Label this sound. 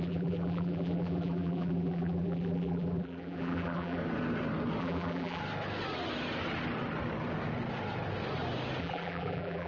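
aircraft engine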